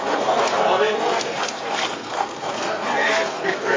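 Shake table shaking a wooden model tower, which rattles and clicks continuously, with people's voices over it.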